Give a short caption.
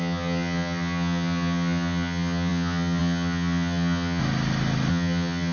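John Deere X320 riding lawn mower's engine running steadily as the mower is driven over gravel.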